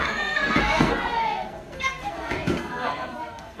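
Shouts and voices of karate students sparring, loudest in the first second, with a few sharp thuds of kicks and punches landing scattered through it and a short cry near the end.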